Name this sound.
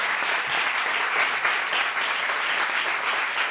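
audience applause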